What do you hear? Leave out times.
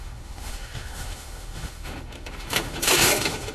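Handling of a thin metal wire yard-sign stand and its plastic sign.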